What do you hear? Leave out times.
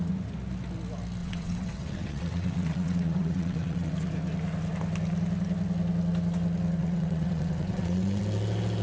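Off-road Range Rover Classic engine running under load on a muddy climb, the revs rising and falling as the throttle is worked.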